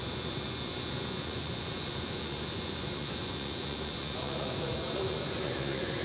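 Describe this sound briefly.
A steady droning hum with a low rumble underneath and a faint thin whine above it, unchanging throughout.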